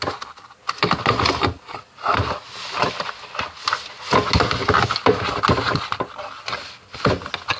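Scissors cutting into cardboard packaging: an irregular run of sharp snips and clicks mixed with rustling of the box.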